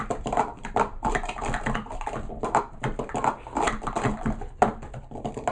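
Rapid, continuous clatter of plastic sport-stacking cups being stacked up and brought down on a stacking mat during a cycle. The quick irregular clicks and taps come many times a second.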